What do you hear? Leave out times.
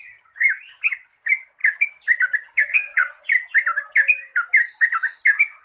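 Yellow-vented bulbul calling in a rapid, chattering run of short notes, broken by a few brief pauses. This is the bulbul's call to rivals or companions.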